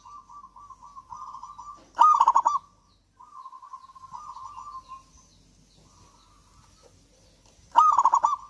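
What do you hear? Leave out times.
Zebra dove (perkutut) cooing.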